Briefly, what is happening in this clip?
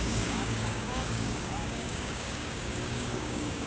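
Steady rushing outdoor background noise, with a few faint crackles.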